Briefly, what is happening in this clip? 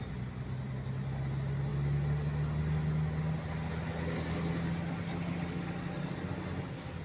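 Engine and road noise heard inside the cab of a heavy vehicle on the move.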